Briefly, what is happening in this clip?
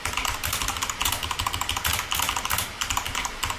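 Typing on a computer keyboard.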